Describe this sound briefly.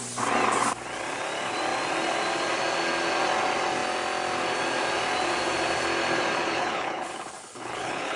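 Graco Magnum X5 airless paint sprayer spraying.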